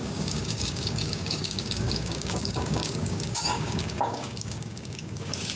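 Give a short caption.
Egg-coated bread toast sizzling in oil in a frying pan, with scrapes and taps of a spoon and a spatula against the pan.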